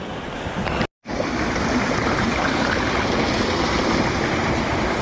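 Water rushing and splashing over the boulders of a rocky stream fed by waterfalls: a steady, even rush. It breaks off briefly about half a second in and comes back louder.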